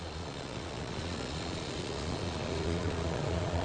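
A distant engine droning steadily with a low hum, growing slightly louder.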